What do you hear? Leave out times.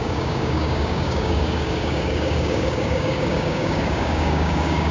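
Underfloor diesel engines of a stationary diesel railcar express train idling.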